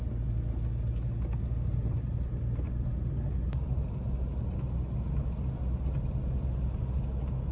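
Steady low rumble of a car's engine and tyres heard inside the cabin while driving on a snowy road.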